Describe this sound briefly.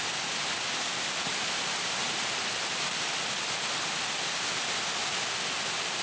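Steady rushing roar of a high-volume waterfall, churning brown meltwater plunging over rocks, with no let-up.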